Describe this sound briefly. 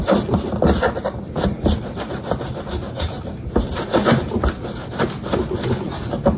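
Hands rolling a coil of clay back and forth on a board.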